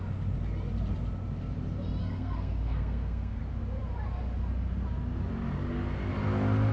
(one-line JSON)
{"title": "北寮村保安宮, Huxi Township - In the square", "date": "2014-10-21 15:50:00", "description": "In the square, in front of the temple, Small fishing village\nZoom H2n MS+XY", "latitude": "23.60", "longitude": "119.67", "altitude": "8", "timezone": "Asia/Taipei"}